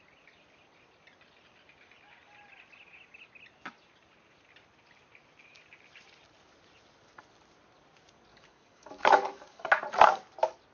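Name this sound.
bamboo poles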